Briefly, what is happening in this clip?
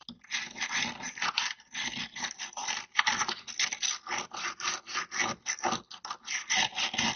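A stiff brush scrubbing rapidly back and forth over a diecast model car body, working the softened paint off the bare metal.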